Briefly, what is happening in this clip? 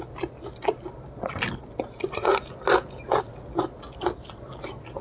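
Close-miked chewing of spicy squid and rice: an irregular run of clicks and smacks from the mouth.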